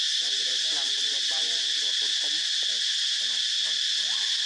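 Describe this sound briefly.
A faint, steady, high-pitched drone of an insect chorus, with faint distant human voices coming and going underneath.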